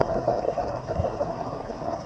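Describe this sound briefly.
Steady outdoor background noise: a continuous hum with a fainter high hiss above it and a few faint clicks, with no distinct event standing out.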